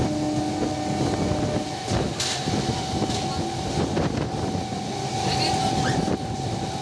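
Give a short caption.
MEMU electric train running at speed, heard from its open door: a steady loud rumble and rattle of wheels on rail with wind buffeting the microphone, and a steady whine running through it.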